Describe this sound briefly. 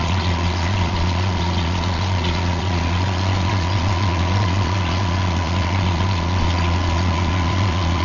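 Aquarium pump running with a steady low hum, with water flowing through the tank's filtration.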